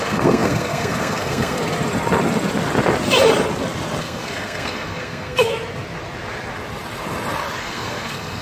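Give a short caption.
Vehicle noise as an electric-converted cab-over truck chassis drives slowly across an open lot.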